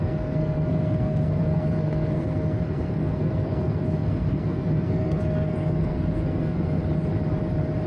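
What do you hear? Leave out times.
Steady jet-airliner cabin noise inside an Airbus A220-300, its Pratt & Whitney PW1500G geared turbofans running evenly under a constant rush of air, with a steady hum tone and a low drone throughout.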